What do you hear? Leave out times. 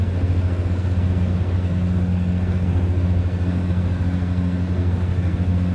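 Jabiru J170 light aircraft's four-cylinder Jabiru 2200 engine and propeller running steadily in flight, a loud even drone heard from inside the cabin.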